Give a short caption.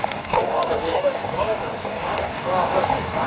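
Wind and road noise on a handlebar-mounted action camera while riding a road bicycle.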